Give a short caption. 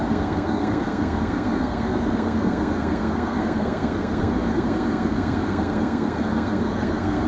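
Home HVAC system's indoor blower running at its highest speed: a steady rush of air with a motor hum. The test instrument reads it as too little airflow, and the blower cannot be turned up any higher.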